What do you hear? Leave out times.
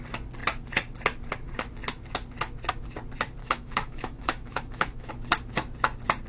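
Tarot deck being shuffled by hand.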